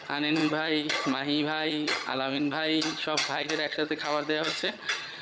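Dishes and cutlery clinking again and again, with voices behind.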